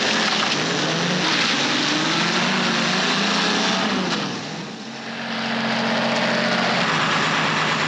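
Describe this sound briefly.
Motor vehicle engines on a film soundtrack.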